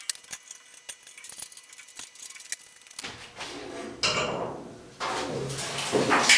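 Metal clinking and light rattling from a 1973 Toyota Celica body shell on an engine-stand rotisserie as it starts to roll over. About three seconds in, louder scraping and creaking surges in as the shell swings round on its pivots.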